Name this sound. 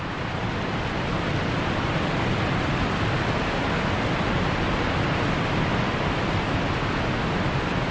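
waterfall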